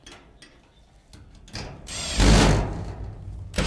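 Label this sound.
cordless drill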